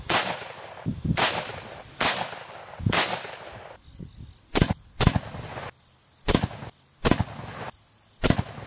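A string of about nine rifle shots from a cut-down, recrowned Handi rifle, each a sharp crack with a short echo, coming about a second apart.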